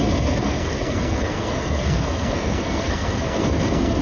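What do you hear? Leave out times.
Sea surf breaking and washing over rocks, a steady rushing roar, with wind rumbling on the microphone.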